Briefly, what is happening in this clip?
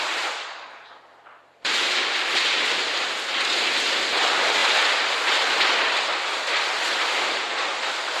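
Large sheets of black paper being crumpled, lifted and wrapped around a body, giving a loud, dense crackling rustle.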